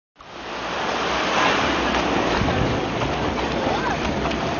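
Beach ambience: a steady rush of wind on the microphone and small waves lapping the shore, with faint chatter from a crowd. It cuts in out of silence about half a second in.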